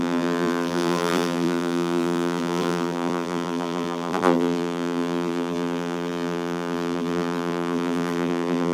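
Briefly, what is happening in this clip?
Heavy diesel engine of a Volvo A40G articulated dump truck running steadily.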